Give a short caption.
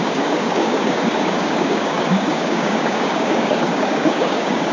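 Shallow river rushing over a stony riffle: a steady rush of running water.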